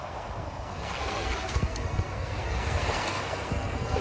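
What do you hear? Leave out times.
Small waves washing up and breaking on a sandy shore, swelling and ebbing.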